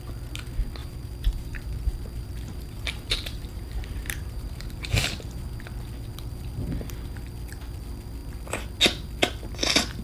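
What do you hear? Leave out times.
Eating shellfish up close: scattered sharp clicks and crackles of shrimp, crawfish and crab shells being cracked and peeled, with chewing, over a steady low hum.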